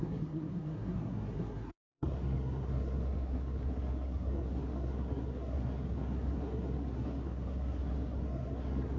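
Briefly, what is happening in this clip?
Motorboat engine running at steady cruising speed: a loud, even low hum.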